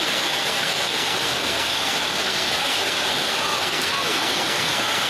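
Steady rush of a shallow river running fast over rocks through whitewater riffles.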